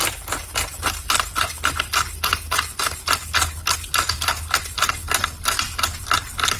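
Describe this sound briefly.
Hand ratchet clicking rapidly as small M6 fasteners are run down by hand into the supercharger's aluminium housing.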